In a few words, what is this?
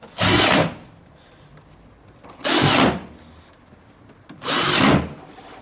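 cordless drill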